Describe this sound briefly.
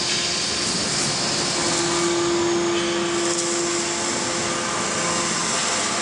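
Large rail-mounted hydraulic forging manipulator running: a steady mechanical hum and hiss.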